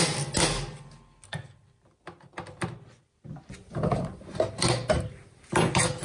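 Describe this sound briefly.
Small metal parts and hand tools clicking and clinking as worn, broken clutch cables are worked loose. Scattered taps throughout.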